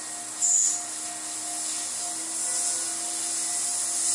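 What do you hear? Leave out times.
Pressure washer running steadily with a hum, its water jet hissing as it sprays the air conditioner's coil fins.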